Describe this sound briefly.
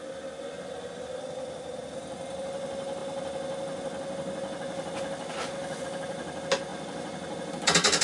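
Wood lathe running with a honey locust bowl blank spinning: a steady hum.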